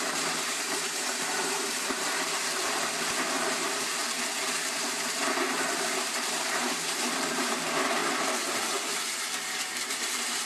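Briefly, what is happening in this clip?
Small two-outlet electric corn thresher running steadily under load as ears of corn are fed in, the motor's hum mixed with the rattle of kernels being stripped off the cobs and thrown out.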